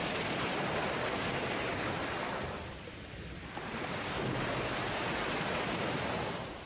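Ocean waves washing ashore: a soft rushing noise that swells and fades twice, slowly, and dies away near the end.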